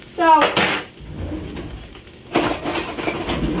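Metal kitchen utensils and cookware clinking and rattling, mostly in the second half, as a ladle is fetched to scoop pasta cooking water.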